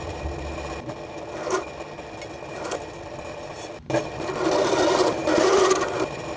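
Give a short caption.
A CO-Z step drill bit turning in a vertical milling machine's spindle, cutting into punched holes in a steel strip to open them out to 3/4 inch. The spindle hums steadily throughout. The cutting noise rises several times as each hole is drilled, with quieter gaps while the strip is moved to the next hole.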